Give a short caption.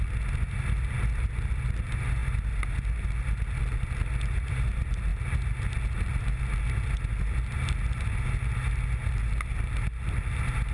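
Honda VFR750's V4 engine running steadily as the motorcycle climbs at cruising speed, with a steady rush of wind over the microphone.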